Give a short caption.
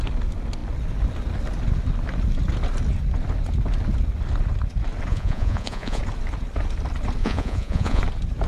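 Mountain bike descending a loose, stony trail at speed: heavy wind buffeting on the microphone, with tyres crunching over gravel and frequent sharp clicks and rattles of stones and bike parts.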